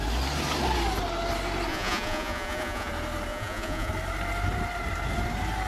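Farm tractor engine running steadily under load as it pulls a disc plough through dry, stony soil, its pitch rising briefly about half a second in and then settling.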